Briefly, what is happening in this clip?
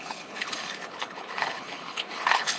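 Close-miked eating sounds: chewing fried food and the crinkle of paper food wrappers, in a few short crackly bursts.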